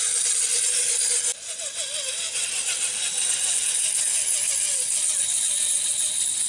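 Small electric motor and gear drive of a 1/10-scale RC rock crawler whining as it drives through grass, its pitch wavering with the throttle. It becomes quieter about one and a half seconds in.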